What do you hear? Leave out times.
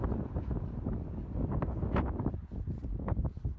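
Wind buffeting a handheld phone's microphone, a loud uneven rumble.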